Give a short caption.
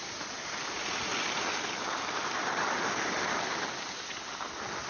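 Skis sliding and scraping over packed snow.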